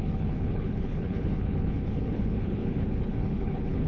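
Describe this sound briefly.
New Holland CR5.85 combine harvester heard from inside its cab while harvesting: engine and threshing machinery running under load as a steady, unbroken drone with a few held tones.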